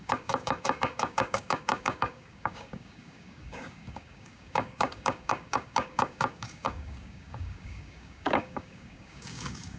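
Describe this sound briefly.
Knife slicing an onion on a wooden cutting board.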